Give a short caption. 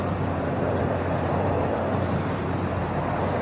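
Ocean waves washing in and out.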